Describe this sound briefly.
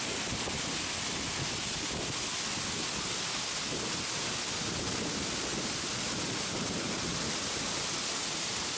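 Waterfall pouring into its rocky plunge pool, heard close to the base: a loud, steady rush of falling water, bright and hissy, with no breaks.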